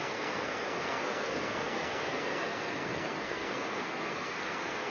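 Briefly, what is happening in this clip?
Ocean surf washing in on a beach, a steady rush of water noise.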